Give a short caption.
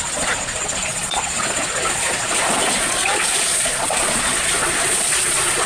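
Fish balls deep-frying in hot oil in a wok: a steady sizzle.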